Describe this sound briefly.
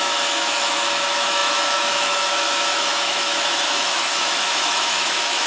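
Roomba robot vacuum running with a steady whir and a few held humming tones.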